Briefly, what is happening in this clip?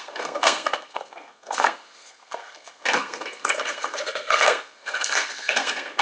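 Plastic miniatures clicking and clattering against a plastic box insert tray as they are handled and set down, in an irregular run of small knocks.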